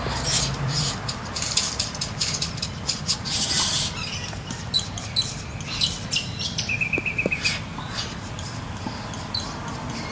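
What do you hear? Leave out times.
Great bowerbird at its bower giving a run of short, harsh hissing sounds.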